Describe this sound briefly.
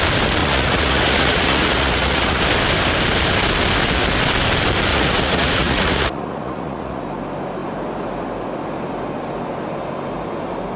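Steady roar of a heavy bomber in flight: rushing air over a low engine drone.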